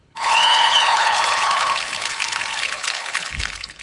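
Crowd applauding and cheering, starting suddenly about a third of a second in and dying away near the end.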